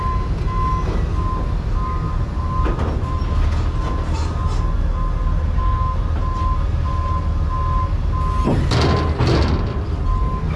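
A vehicle's reversing alarm beeps in an even on-off rhythm over a low running engine. About three-quarters of the way through, the beeping pauses as a few loud clanks and knocks sound, then starts again.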